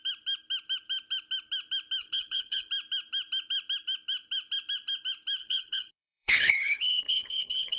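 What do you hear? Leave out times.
Parrot calls.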